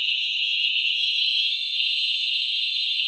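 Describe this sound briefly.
Simplex TrueAlert fire-alarm horn sounding one loud, steady, continuous shrill tone.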